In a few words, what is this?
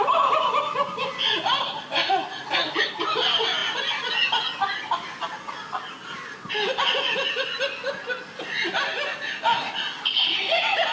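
laughter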